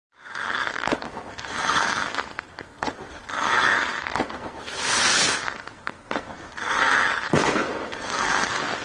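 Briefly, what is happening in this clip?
Fireworks going off.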